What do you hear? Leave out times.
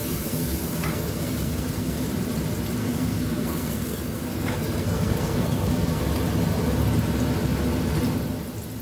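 Sliced garlic and shallots sizzling in hot oil in a wok, stirred with a spatula.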